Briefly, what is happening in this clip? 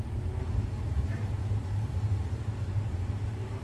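Diesel railcar running slowly, heard from the cab: a steady low engine rumble with scattered sharp clicks from the wheels over rail joints and points.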